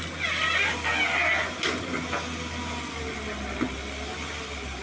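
Hydraulic excavator's diesel engine running steadily under load while the boom and bucket dig and dump soil, with a couple of sharp knocks about two and four seconds in.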